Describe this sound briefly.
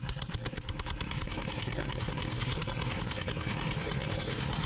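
Engine of a stationary water-pump set starting and running with a rapid, even chugging.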